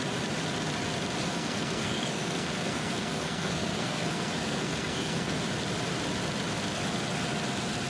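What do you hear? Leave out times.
Steady, loud machine noise with a faint steady whine over it, unchanging throughout.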